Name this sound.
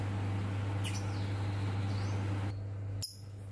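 lovebird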